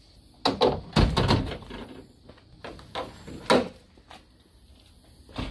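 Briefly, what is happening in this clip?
Power drill running steadily, drilling a hole through the Jeep Wrangler JK's fender for the snorkel mount.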